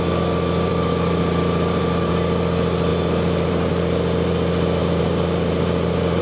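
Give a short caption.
Fire engine's engine running steadily at about 1,700 rpm during a pump test, a constant drone with a few steady tones.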